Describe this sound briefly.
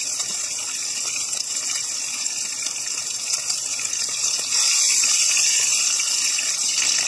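Sardines pan-frying in hot oil in a frying pan.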